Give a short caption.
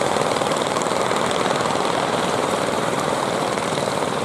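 Fishing boat engines running steadily, heard over the wash of waves and surf.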